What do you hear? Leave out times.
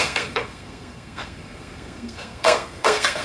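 A metal spoon tapping and scraping against a plastic plate in irregular light clicks as a croquette is turned in beaten egg.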